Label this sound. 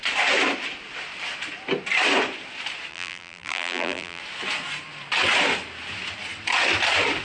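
shovel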